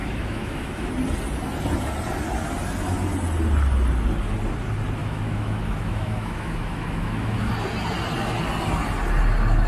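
Road traffic at a busy city crossing: cars passing close one after another over a steady hum of traffic. A low rumble swells about three and a half seconds in, and again, loudest, near the end as a large vehicle passes close.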